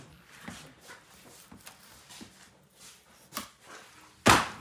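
Raw lamb rib rack handled on a stainless-steel butcher's table: a few light knocks, then one loud slap about four and a half seconds in as the rack is set down on the steel.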